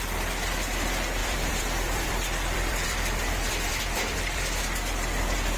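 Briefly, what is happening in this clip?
Tractor-driven maize thresher running steadily while shelling corn: the tractor engine and the thresher's drum and fans make one loud, even mechanical noise with a constant low hum.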